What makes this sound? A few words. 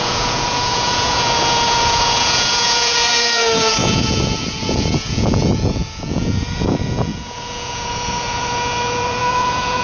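RC airplane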